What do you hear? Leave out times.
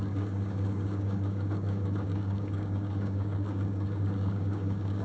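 Electric potter's wheel running with a steady low hum, while wet hands squeeze and collar in a spinning clay cylinder with soft, wet slip sounds.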